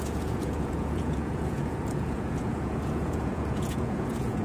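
Steady jet airliner cabin noise in flight: the even rush of air and engine drone, with a low hum underneath and a few light clicks.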